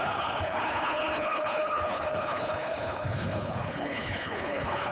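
A futsal ball being dribbled and kicked on a wooden sports-hall court, with a few sharp knocks of ball and feet. Voices call and shout throughout.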